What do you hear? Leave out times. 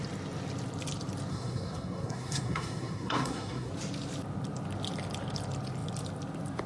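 Wet noodles and vegetables squishing faintly as a wooden spatula lifts them from a frying pan into a bowl.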